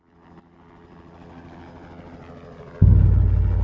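A motor vehicle engine fades in from silence, its low hum slowly growing louder. About three seconds in, it cuts suddenly to a much louder, deep, steady engine rumble.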